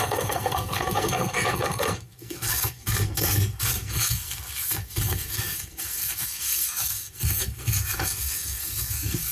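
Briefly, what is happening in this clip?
Hands and small tools working on a smartphone during a screen replacement: rubbing and scraping with scattered light taps and clicks.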